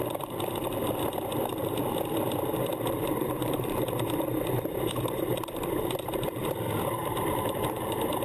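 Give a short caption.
Suzuki adventure motorcycle engine running steadily at low speed on a leaf-covered gravel road, with tyre and road noise.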